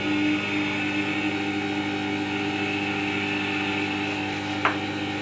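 Record Power WG200 wet stone sharpener running, its motor turning the whetstone and leather honing wheel with a steady hum of several tones. A single click about five seconds in.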